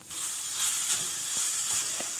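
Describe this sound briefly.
Minced chicken with onions and spices sautéing and sizzling in a stainless steel kadai while a metal spoon stirs and scrapes it against the pan.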